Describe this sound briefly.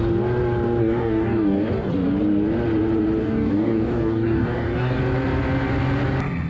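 Wingless sprint car engine heard from an onboard camera while racing on a dirt oval, the revs rising and falling again and again through the corners.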